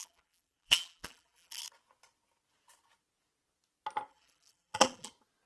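Scattered sharp metal clinks and knocks of a socket wrench and extension on the screws holding an engine's water pump to the cylinder head, as the pump is unbolted. Two crisp clicks come about half a second in, and a louder clatter comes near the end.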